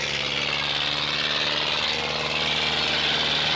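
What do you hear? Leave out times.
HMT 5911 tractor's diesel engine running hard under heavy load as it drags two disc harrows in a pulling contest: a steady, loud engine drone.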